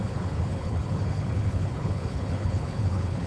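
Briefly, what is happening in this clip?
Airbus A320 cockpit noise during the descent: a steady low rumble of airflow and engines as the aircraft picks up speed.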